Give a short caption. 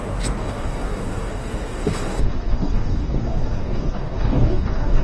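Car cabin noise: a stationary car idling quietly with a couple of brief sharp ticks.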